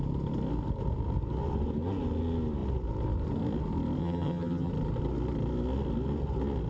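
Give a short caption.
Two-stroke engine of a 2015 Husqvarna TE125 dirt bike running hard under race riding.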